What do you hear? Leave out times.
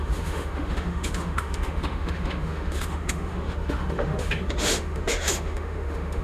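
Close-miked eating of a sweet-and-spicy shrimp.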